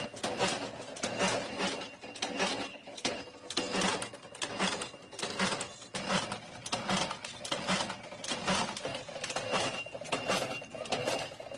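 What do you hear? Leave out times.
Nut-making machinery clanking rapidly and rhythmically, metal striking metal as a press forms hex nuts from steel rod.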